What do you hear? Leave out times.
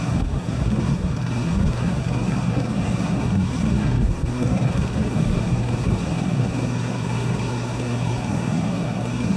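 A steady low machine hum with a regular pulse.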